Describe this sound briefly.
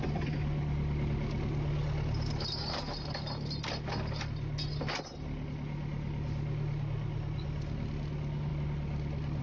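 Boat engine running steadily at low revs.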